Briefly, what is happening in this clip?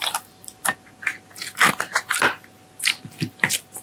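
Slime squeezed and pulled apart by hand, giving irregular sticky crackles, pops and crunches.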